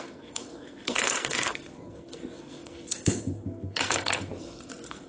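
Wooden clothespin pieces clicking and clacking together in the hands: several sharp clicks and a few short clattering bursts.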